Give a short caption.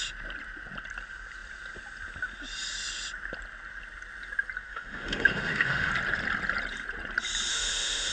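Scuba regulator breathing underwater.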